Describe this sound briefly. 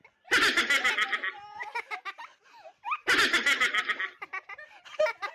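People laughing.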